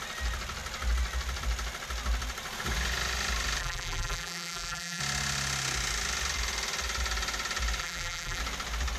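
Toyota Avanza's four-cylinder DOHC VVT-i petrol engine running rough with a harsh, diesel-like sound; about two and a half seconds in it gets louder and rises in pitch, then falls back. The mechanic puts the roughness down to piston slap and a misfire, and judges that the engine must be torn down.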